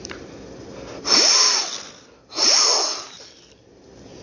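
Two strong breaths blown into a small water flow sensor, each a rushing hiss about a second long, to make the sensor register flow. A faint tone rises and falls within each blow.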